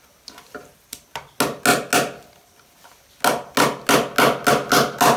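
Pliers used as a hammer, knocking a cable clip's nail into a wooden table top to hold down a power cord: a few light taps, three sharp knocks about one and a half seconds in, then after a short pause a quick, even run of knocks, about four a second.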